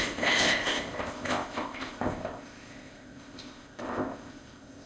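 Stainless-steel cream whipper siphon having its head screwed on: a quick run of metallic clicks and scrapes for about two and a half seconds, then a single knock about four seconds in.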